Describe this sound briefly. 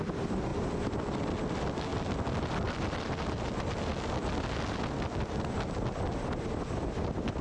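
Strong wind rushing over the microphone of a sport motorcycle at highway speed, with the bike's engine running steadily underneath.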